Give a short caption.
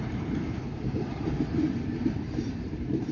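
Freight cars of a CN freight train rolling past on steel rails.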